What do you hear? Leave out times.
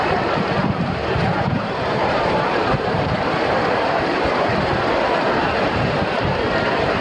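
Large crowd chattering, many voices at once with no single one standing out, over the steady splash of fountain jets. Wind rumbles on the microphone now and then.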